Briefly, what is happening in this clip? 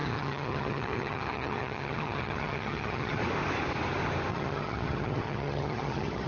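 Road traffic on a town street.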